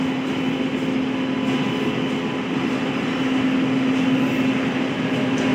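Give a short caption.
WAG-9H electric locomotive moving slowly along the platform line, giving a steady hum with one held low tone that grows slightly louder as it draws closer.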